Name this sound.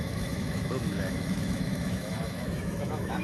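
kerosene heater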